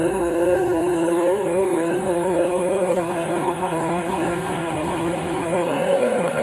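Koblenz 9-amp vacuum cleaner running steadily, a constant hum over rushing air, as it draws air through corrugated conduit to suck a guide thread along it.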